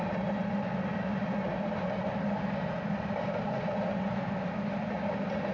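Covered hopper cars of a freight train rolling past on the rails, a steady rumble of steel wheels with no breaks.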